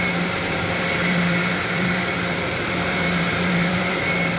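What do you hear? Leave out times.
Makino MAG3.EX five-axis horizontal machining centre running: a steady mechanical hum, pulsing slightly, with a faint high whine over it.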